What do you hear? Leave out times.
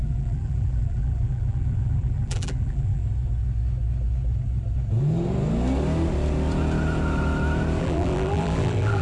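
Car engines at a drag strip, running with a steady low rumble.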